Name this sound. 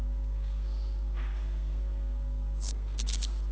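electrical hum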